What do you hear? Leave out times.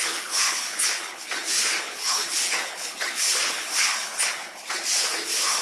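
Snow 600 hp natural-gas compressor engine running steadily.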